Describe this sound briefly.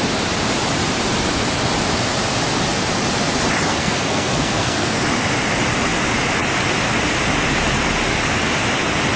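Waterfall and cascades: water pouring over rocks into a pool, a steady loud rushing noise.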